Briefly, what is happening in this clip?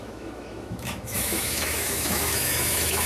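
A few light knocks of kitchen utensils at a stainless steel sink.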